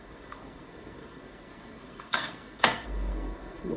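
Two sharp clicks about half a second apart, followed by a brief low rumble.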